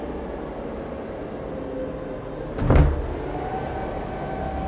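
Theatre stage lift rising from the under-stage trap room, its drive running with a steady low rumble and hum. A loud clunk comes about two and a half seconds in.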